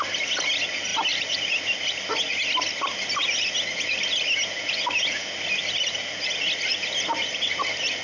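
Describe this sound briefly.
A brood of chicks peeping constantly in dense high chirps as they feed.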